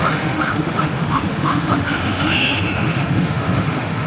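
A series of short, high squeaky animal calls, with a longer, higher call about two and a half seconds in.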